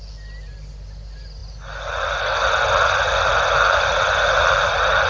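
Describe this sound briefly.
A few faint bird chirps.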